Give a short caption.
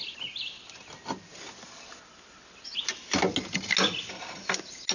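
Metal clinks and rattles as a seized excavator hand-throttle lever assembly is worked apart.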